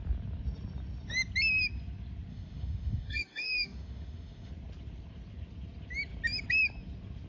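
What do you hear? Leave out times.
A hawk-eagle calling shrilly in four short bursts, each of two or three quick notes that rise and fall in pitch, over a low steady rumble.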